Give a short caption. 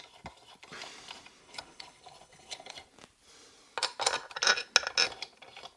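Metal bolts and washers clinking and rattling in short bursts as they are sorted out and started by hand into the crankcase cover of a Yamaha G29 golf cart engine.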